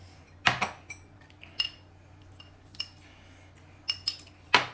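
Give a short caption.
Tableware clinking: utensils knocking against bowls and dishes in a series of irregular clinks and knocks.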